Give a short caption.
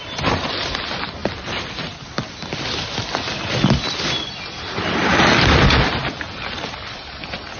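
Camouflage fabric of a pop-up ground blind rustling and flapping in irregular bursts as it is unfolded and set up.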